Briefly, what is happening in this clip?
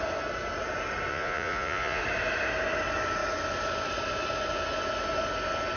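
Small handheld heat gun blowing hot air to dry wet acrylic paint on a canvas: a steady rush of air with a constant thin high whine from its motor.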